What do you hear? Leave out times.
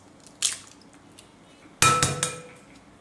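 Two eggs knocked one after the other against the rim of a glass mixing bowl.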